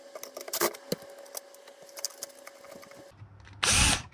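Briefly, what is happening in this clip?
Clicks and rattles of plastic casing, keys and circuit boards being handled while a cassette boombox is taken apart by hand.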